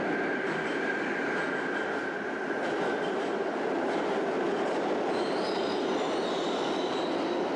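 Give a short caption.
New York City subway train on the Lexington Avenue Line running through the station, a loud steady rumble of wheels on rail.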